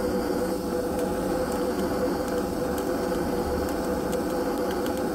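Handheld gas blowtorch flame hissing steadily while heating the scored line on a glass bottle, with faint high ticks from the glass that come more often near the end. The ticking is the glass tinging as heat stress builds along the score, the sign that it is starting to crack along the line.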